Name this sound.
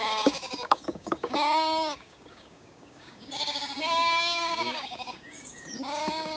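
lamb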